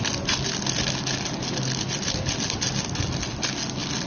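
Plastic seasoning packet crinkling and rustling as hands shake and squeeze sesame and seaweed flakes out of it: a rapid, continuous run of small crackles, over a steady low hum.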